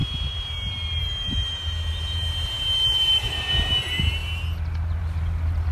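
Freewing A-10 model jet's twin 80 mm electric ducted fans, with Nerf whistles in the nacelles, making a high whistling whine as the jet passes low. The pitch drops as it goes by about three and a half seconds in, and the sound cuts off about a second later. Wind rumbles on the microphone.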